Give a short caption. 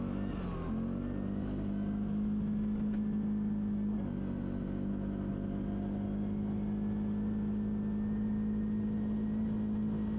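ATV engine running under way at a steady speed.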